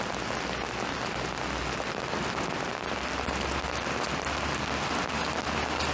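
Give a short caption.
Steady rain falling.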